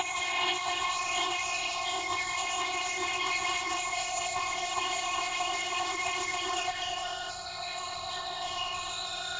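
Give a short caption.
Handheld rotary tool running with a steady whine while its small bit grinds across a motherboard trace, cutting the connection to the Dallas real-time clock's original battery.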